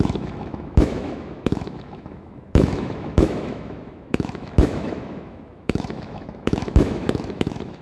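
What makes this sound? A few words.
fireworks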